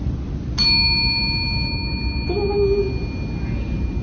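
A desk service bell on a reception counter is struck once with a bright ding, and its ring fades over about three seconds.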